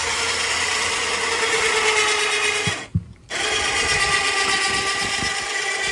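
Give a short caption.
Harbor Freight DC electric winch motor running with a steady whine as it hoists an inflatable dinghy on a dock lift.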